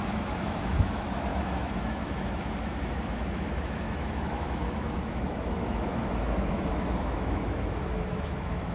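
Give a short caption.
A Mercedes CLC 200's four-cylinder petrol engine idling steadily.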